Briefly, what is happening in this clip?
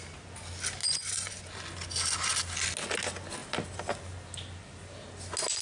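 Irregular metallic clicks, taps and clinks of a screwdriver and small loose parts and screws while an old table fan's switch box and motor are taken apart, over a low steady hum.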